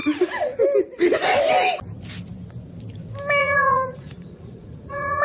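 A baby laughing at first. Then a kitten mews twice: two long calls on a steady pitch that drops slightly at the end, the second one longer.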